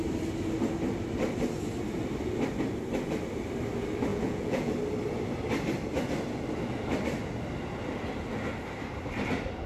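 An electric commuter train (KRL) moving slowly along the platform, its motor hum rising a little, with the wheels clacking over rail joints about once a second.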